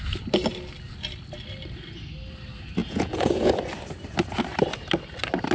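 Footsteps in sneakers on a grassy dirt bank, with clothing rubbing against a body-worn microphone: irregular scuffs and soft knocks that grow busier about halfway through.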